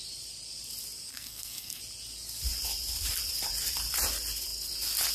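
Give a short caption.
Steady high insect drone.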